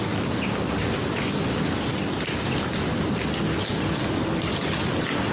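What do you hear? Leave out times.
Gentle steady rain.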